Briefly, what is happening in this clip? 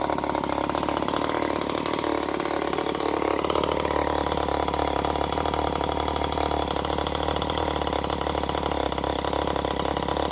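Nakashi 26cc two-stroke brushcutter engine, fitted with a motorcycle CDI ignition, running on a test stand and turning a propeller.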